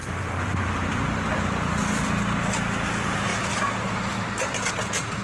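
An engine running steadily with a low hum. Over it come a few sharp knocks near the end, from a steel digging bar working the soil of the trench.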